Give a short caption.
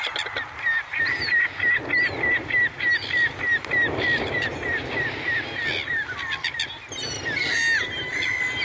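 A flock of gulls calling, many short overlapping calls.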